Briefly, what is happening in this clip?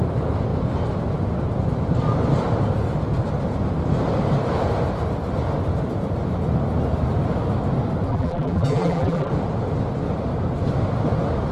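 A freight train of autorack cars rolling past: a steady rumble of wheels on rail, with occasional knocks from the cars passing over the track.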